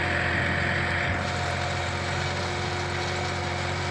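Tractor engine running steadily under load while pulling a disc plough through dry soil.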